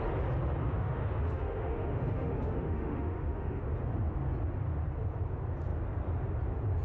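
Airplane engines heard steadily as an aircraft passes, a loud, even noise heavy in the low end.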